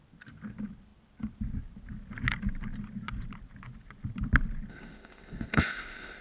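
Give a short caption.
Wind buffeting the microphone in uneven low rumbles.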